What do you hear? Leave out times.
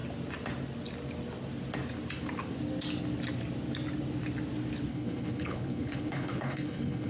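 Close-miked eating sounds: chewing and mouth clicks on a seafood boil, with scattered sharp clicks and soft squishes as a gloved hand picks through the food in a glass bowl. A faint steady hum runs underneath.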